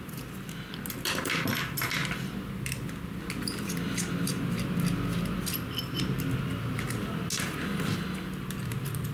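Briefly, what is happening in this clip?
Scattered light clicks, taps and rattles of small metal and plastic parts of a micro RC car chassis handled by hand: connectors plugged in and screws worked with a hex driver.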